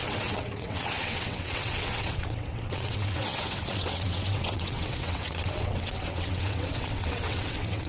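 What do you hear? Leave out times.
Paper napkin crinkling in irregular bursts as food wrapped in it is handled, over a steady low background hum.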